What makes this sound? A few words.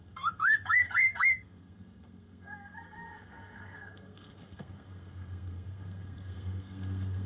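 songbird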